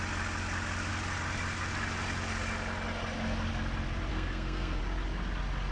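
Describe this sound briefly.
A 6.2-litre diesel V8 in an M1008 CUCV military pickup idling steadily as a low, even hum.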